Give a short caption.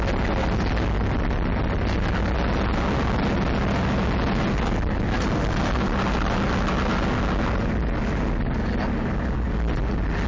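Monster truck engine running loud and steady with a deep rumble while the truck drives over a dirt track, heard from inside the cab.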